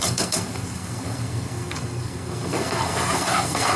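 Metal spoon clinking and scraping in an aluminium frying pan of frying onion, ginger and garlic, then louder sizzling from about three seconds in as the pans are stirred. A steady low hum runs underneath.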